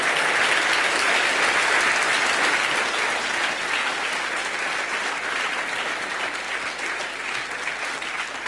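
Audience applauding, loudest at the start and slowly dying down.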